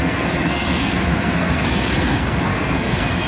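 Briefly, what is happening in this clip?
Florida East Coast Railway freight cars (autoracks and intermodal well cars) rolling past at speed: a steady loud rumble of steel wheels on rail with a regular clickety-clack.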